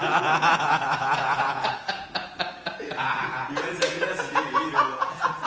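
Young men laughing: a wavering, drawn-out laugh, then short repeated bursts of chuckling.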